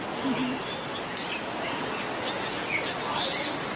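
Mixed aviary birds giving many short high chirps and whistles, busiest in the second half, over a steady rushing background noise.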